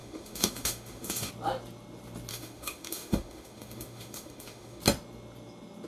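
Crisp fried tilapia crackling and crunching as fingers break it apart and pick at it on a paper towel: irregular sharp clicks, with a couple of louder knocks.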